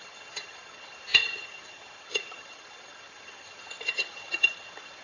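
Light clinks and taps of a glass jar of coffee grounds being handled: a few single knocks spread apart, then a quick little run of ticks about three and a half seconds in.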